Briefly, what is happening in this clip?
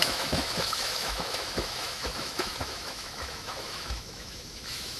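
Splashing of a swimmer's kicks and arm strokes in a pool.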